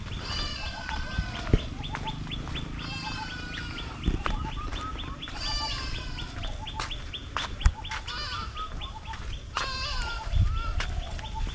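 Farm animals bleating and birds chirping, the calls coming back every couple of seconds over a low rumble on the microphone.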